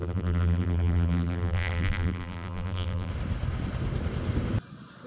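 Motorcycle riding at speed on a highway: heavy wind rush on the microphone over the running engine, with a few sharp clicks about one and a half seconds in. The sound cuts off suddenly about four and a half seconds in.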